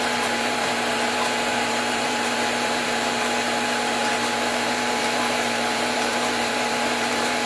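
Steady electrical hum: a few fixed tones over a faint, even hiss.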